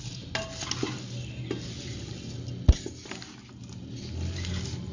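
Wooden spatula stirring chopped carrots, potatoes and onions in a metal pressure cooker, with scattered knocks against the pot and one sharper knock about three seconds in.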